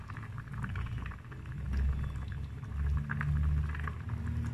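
Milk and rice simmering in a steel pot on a gas burner: faint, steady bubbling over a low rumble. The rice is almost cooked through.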